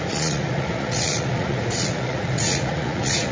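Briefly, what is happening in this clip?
Toyota Coaster's diesel engine running steadily at idle.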